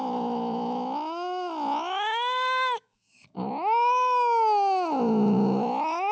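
Domestic cat yowling: a long, drawn-out call that sags in pitch and rises again, breaking off about three seconds in. A second, similar yowl follows after a brief gap.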